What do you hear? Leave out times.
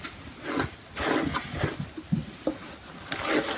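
Long hair being brushed.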